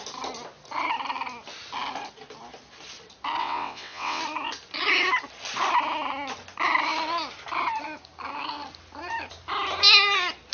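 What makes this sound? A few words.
dog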